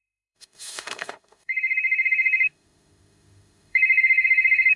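Telephone ringing: two rings of a fast warbling trill, each about a second long, the second louder, after a short hiss about a second in.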